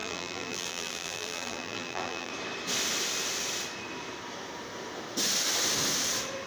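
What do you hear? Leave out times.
R42 subway train pulling into a station and slowing to a stop.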